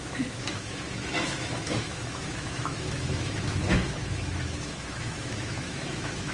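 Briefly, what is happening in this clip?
Shrimp deep-frying in a pan of hot oil, sizzling steadily, with a few knocks and scrapes of a metal spatula against the pan.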